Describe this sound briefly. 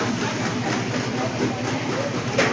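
Steady crackling sizzle of salt-cod batter fritters frying in a large pot of hot oil, under indistinct chatter of several voices.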